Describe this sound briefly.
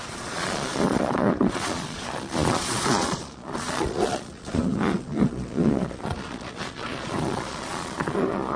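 Detergent-soaked car-wash sponge being squeezed again and again, squelching with crackling foam.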